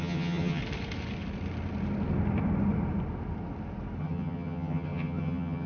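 Steady road noise of a car being driven, heard inside the cabin: engine and tyres on a wet road, swelling slightly two to three seconds in.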